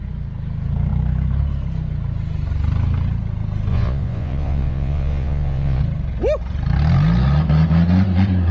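Modified Toyota Hilux 4x4's engine working at low revs as the truck crawls up a rock ledge. It revs harder, rising in pitch and getting louder, from about seven seconds in.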